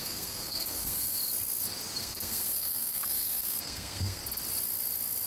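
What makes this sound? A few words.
insects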